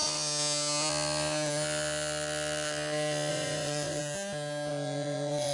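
A steady, buzzy held note with many overtones, breaking briefly about four seconds in and then carrying on.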